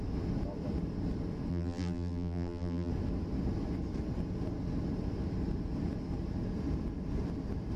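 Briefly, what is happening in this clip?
Steady low rumble inside the cabin of a Boeing 737 airliner as it taxis on the ground, with a few faint clicks.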